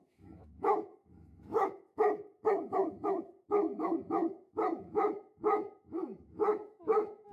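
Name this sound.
dog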